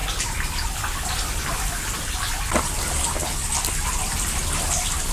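Running water trickling and splashing steadily, with many small drips ticking through it. A sharper single click sounds about two and a half seconds in.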